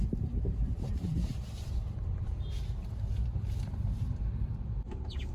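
Steady low rumble of road and engine noise inside the cabin of a moving car.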